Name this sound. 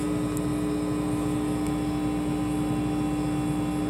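guitar amplifier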